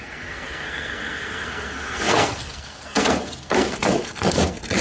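HPI Savage XL Flux RC monster truck running, then wrecking: a hard impact about two seconds in, followed by a quick string of thuds and knocks as it crashes.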